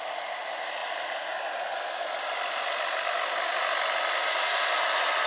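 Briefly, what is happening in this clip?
Jakadofsky Pro 6000 turbine and rotor of a giant radio-controlled Gazelle scale model helicopter in flight.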